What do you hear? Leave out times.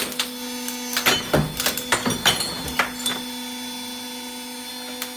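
A powered gun-crushing machine with jaws runs with a steady electric hum. Several times it gives out a burst of loud cracking and crunching as metal barrels and wooden stocks of surrendered firearms are fed in and broken up. Smaller knocks and rattles of the pieces come between the bursts.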